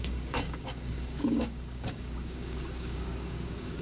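Steady low hum of the fishing boat's machinery, with a few short knocks and clatters on deck in the first two seconds.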